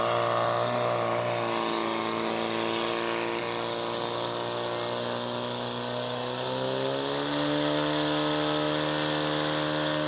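Portable fire pump engine running at high revs, pumping water out through the hoses to the nozzles; its pitch rises and holds higher about seven seconds in.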